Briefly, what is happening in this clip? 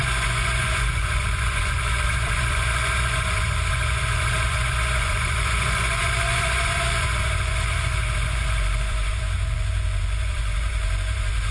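Wittman Tailwind light aircraft's piston engine and propeller running steadily in flight.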